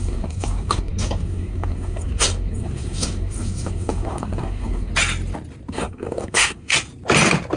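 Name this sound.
handling noise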